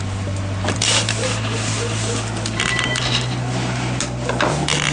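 Hands fitting small 3D-printed plastic parts onto a carbon-fibre quadcopter frame: scattered rustling and scraping of plastic on plastic and carbon, with light clicks and one sharp click about three and a half seconds in.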